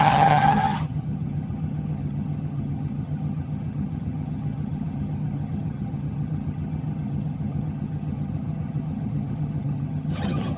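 Car tyres squealing in a short skid for under two seconds, then a steady low engine hum, with a brief burst of noise near the end.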